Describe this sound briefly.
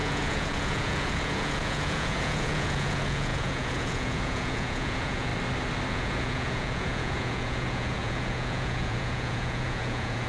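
Yamaha FZ1 motorcycle's inline-four engine running at steady cruising revs while riding, under heavy wind noise on the uncovered camera microphone.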